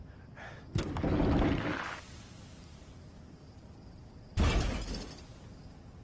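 Two sudden loud crashing impacts: the first about half a second in, lasting about a second, the second a little under four seconds later and fading off quickly, with a few faint clicks between.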